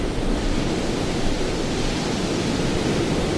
parque natural albufeira, playa
playa, mar wellen, olas, waves